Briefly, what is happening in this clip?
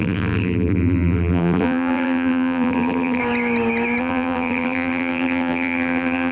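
Sport motorcycle engine during a stunt run: quick revs up and down.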